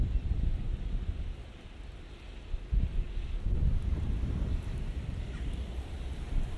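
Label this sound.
wind noise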